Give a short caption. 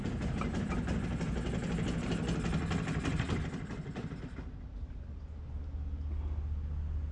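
Small outboard motor running under way with a steady low hum.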